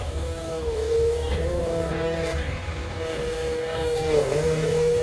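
Diesel engine of a backhoe loader or tractor running steadily, its note dipping briefly about half a second in and again near the end as it takes load.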